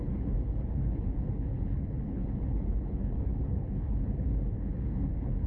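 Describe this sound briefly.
Steady cabin noise of an Airbus A319 in flight on its landing approach, heard by a window beside the wing engine: jet engine and rushing air blending into an even rumble, strongest low down.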